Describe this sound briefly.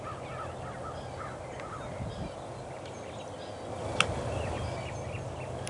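Open-air ambience with faint, indistinct voices and a few sharp clicks.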